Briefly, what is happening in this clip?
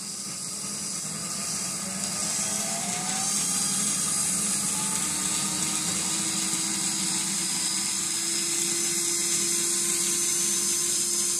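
Model diesel locomotive's small electric motor whining as it spins up slowly under the power pack's momentum setting.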